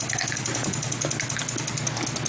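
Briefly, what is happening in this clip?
Guinea pig chattering its teeth.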